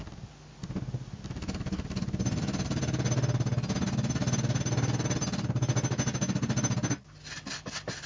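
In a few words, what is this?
moulding sand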